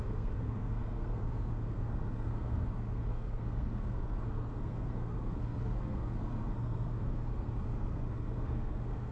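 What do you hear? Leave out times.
Steady in-cabin road noise of a car driving on a wet, slushy highway: a low drone of tyres and engine.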